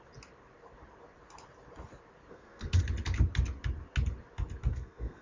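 Typing on a computer keyboard: a few faint clicks, then a quick run of keystrokes starting about two and a half seconds in, each with a dull low thump.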